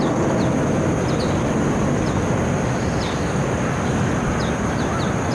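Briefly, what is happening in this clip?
Outdoor background rumble beside a railway line.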